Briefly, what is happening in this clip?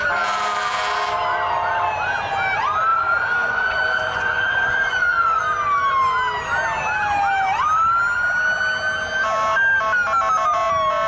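Several fire truck sirens sounding at once.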